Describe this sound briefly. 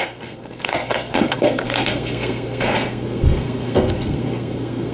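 Kitchen handling noises as a paper bag of ground cinnamon is moved and put aside.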